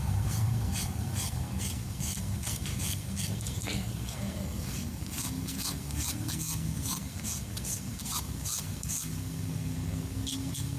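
Small flat file stroked across the edges of masking tape wrapped on a small metal part, trimming the tape flush: faint, quick scratching strokes about two or three a second, a short pause, then two more strokes near the end.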